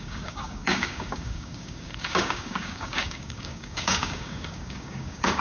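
Four sharp woody knocks, evenly spaced about a second and a half apart.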